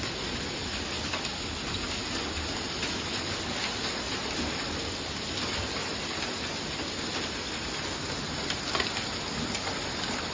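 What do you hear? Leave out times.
Heavy rain pouring down in a thunderstorm, a steady dense hiss.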